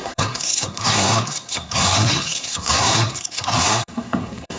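Rhythmic scraping and rubbing on the rusty steel shaft of an old screwdriver held in a bench vise, in about five strokes close to a second apart.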